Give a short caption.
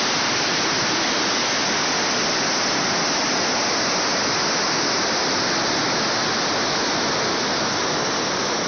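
Water pouring over a sloping concrete weir and running into a rocky stream.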